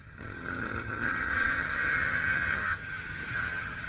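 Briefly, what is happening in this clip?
Dirt bike engine heard from a bike-mounted camera, revving up and dropping back again and again as it rides a motocross track. Sharp knocks and rattles cut through several times as the bike hits bumps.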